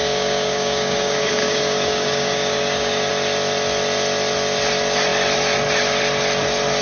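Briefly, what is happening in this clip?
Electric pressure washer running steadily: its motor and pump give a constant hum over the hiss of the water jet spraying a fibreglass boat hull.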